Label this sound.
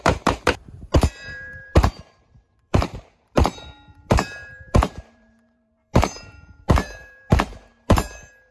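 pistol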